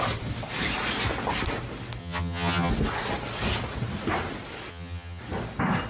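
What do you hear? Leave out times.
A dog and a cat wrestling in play on a bed.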